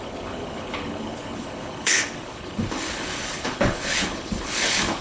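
Small plastic glitter container handled over a bowl: one sharp snap a little after two seconds, like a cap clicking open, then a few seconds of shaking and rustling with light taps and clicks as glitter is shaken out.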